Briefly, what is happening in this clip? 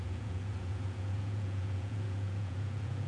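Engines of a military truck and jeep driving, a low steady rumble that grows gradually louder.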